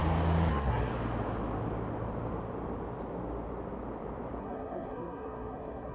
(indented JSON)
{
  "title": "Berlin: Vermessungspunkt Maybachufer / Bürknerstraße - Klangvermessung Kreuzkölln ::: 03.06.2011 ::: 01:57",
  "date": "2011-06-03 01:57:00",
  "latitude": "52.49",
  "longitude": "13.43",
  "altitude": "39",
  "timezone": "Europe/Berlin"
}